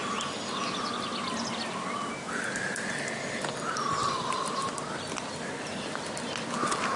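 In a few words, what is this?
bird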